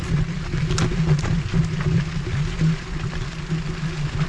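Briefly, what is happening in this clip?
Mountain bike riding down a rocky dirt trail.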